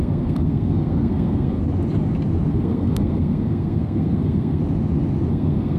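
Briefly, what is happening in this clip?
Steady low rumble of an airliner's engines and rushing airflow, heard from inside the passenger cabin while the aircraft climbs after take-off. A few faint ticks sound over it.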